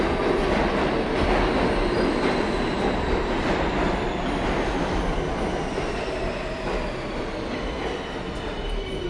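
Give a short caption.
R46 subway train pulling into an underground station.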